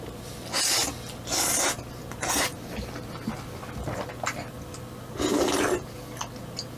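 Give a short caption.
Wide knife-cut noodles in black bean sauce being slurped in a series of short noisy bursts.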